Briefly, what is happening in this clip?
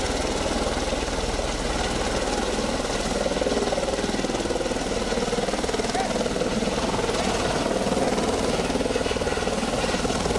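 Helicopter descending and coming in to land: rapid, steady rotor-blade thudding over a thin turbine whine, growing gradually louder as it nears the ground.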